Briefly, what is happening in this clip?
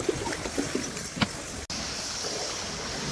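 Water sloshing and splashing around a stand-up paddleboard in irregular knocks and slaps.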